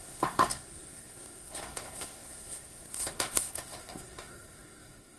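A spoon stirring thick mashed tapioca in a metal pot, scraping and knocking against the pot in a few short clusters, over a faint sizzle from the hot coconut-oil tempering just poured on that fades away.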